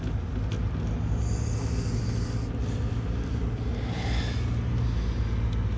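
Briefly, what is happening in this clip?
Steady low rumble, swelling a little at times, with scattered light clicks and rustles from gloved hands handling wires and terminals in an HVAC control panel.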